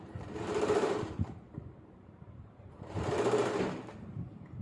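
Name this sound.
sewing machine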